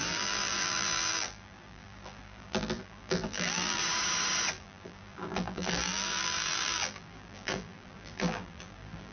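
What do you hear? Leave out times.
Cordless electric screwdriver backing screws out of a Samsung LCD TV's plastic back cover.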